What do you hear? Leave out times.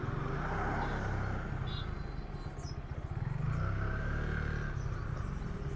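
Motorcycle engine running at low revs, pulsing steadily, amid busy road traffic.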